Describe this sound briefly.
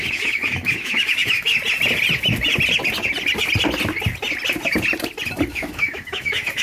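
A flock of three-week-old Silver Appleyard, Welsh Harlequin and Rouen ducklings peeping loudly together.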